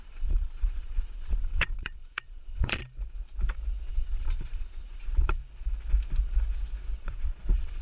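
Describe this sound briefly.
Mountain bike ridden fast over a rooty dirt singletrack, heard from a mic on the bike or rider: a steady low rumble, with frequent sharp knocks and rattles as the bike jolts over roots and rocks.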